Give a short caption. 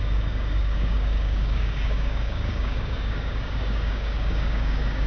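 City street traffic: a vehicle passes close by.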